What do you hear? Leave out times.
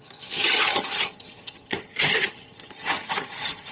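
Cardboard meal-kit box being pried open by hand: the paperboard flap scraping and rubbing in irregular bursts as it is pulled back.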